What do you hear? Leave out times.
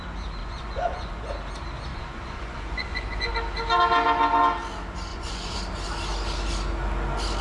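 Diesel freight locomotive approaching, its engine and train rumble growing steadily louder.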